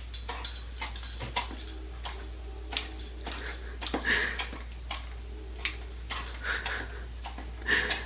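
A dog smacking and licking at peanut butter stuck to the roof of its mouth: a string of irregular wet clicks and smacks, with a few louder smacks about four, seven and eight seconds in.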